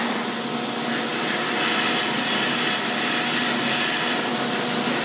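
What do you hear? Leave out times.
Old cast-iron wood planer running steadily at speed, powered through a phase converter: a steady machine hum with several high whining tones.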